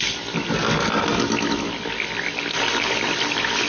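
Tomato-and-spice gravy sizzling and bubbling in a pot as fried chicken koftas are tipped in from a plate, with a few short knocks early on.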